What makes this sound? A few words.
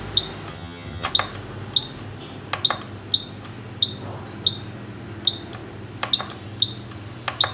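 transmitter beep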